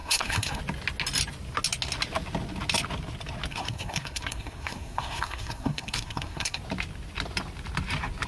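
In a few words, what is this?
steering hub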